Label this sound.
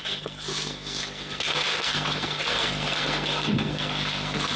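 paper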